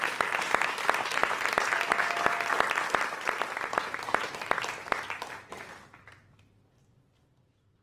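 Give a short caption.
Audience applauding.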